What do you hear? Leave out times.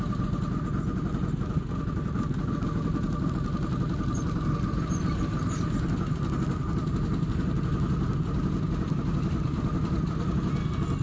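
Go-kart engine running steadily as the kart drives around the track: a low rumble with a steady high whine over it.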